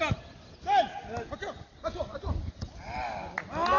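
Men's voices calling and shouting to each other across a football pitch, getting louder near the end, with a few short knocks in between.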